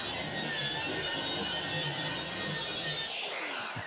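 Circular saw cutting through a wooden board, a steady loud run through the cut. About three seconds in the saw is released and its blade winds down with a falling whine.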